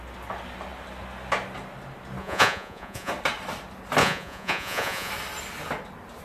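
Wire oven rack loaded with corn cobs being slid into an electric oven: a run of irregular metal clatters and knocks as the rack rides its runners, the two loudest about two and a half and four seconds in, then a short scraping rustle.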